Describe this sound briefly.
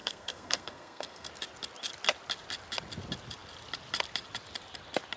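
Knife blade scraping and picking hardened resin off a pine trunk's bark.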